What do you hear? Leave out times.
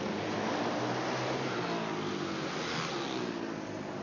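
Flat-track racing motorcycles running hard around a short dirt oval, their engine notes rising and falling in pitch and swelling loud several times as bikes pass.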